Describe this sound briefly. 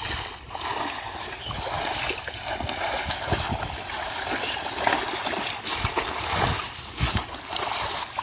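Shallow water splashing and sloshing as hands grope for fish among water hyacinth and legs wade through it.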